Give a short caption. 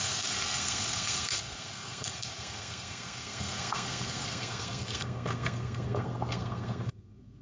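Pork curry cooking in a steel pot: a steady sizzle.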